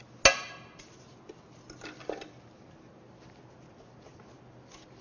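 A sharp metallic clank with a short ring just under half a second in, then a few lighter clinks and knocks: a steel pry bar and the cast-aluminium timing cover of a Toyota 2GR-FE V6 as the cover is worked off the engine by hand.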